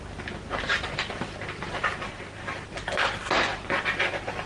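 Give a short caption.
Cardboard advent calendar and small boxed tea being handled. Irregular clicks, taps and rustles as a door is worked open and the box pulled out.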